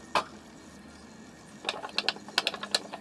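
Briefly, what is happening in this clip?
Makeup packaging being handled.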